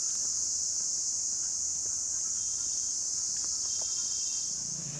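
A steady, shrill chorus of insects buzzing high in pitch, unbroken throughout. A low hum comes in beneath it near the end.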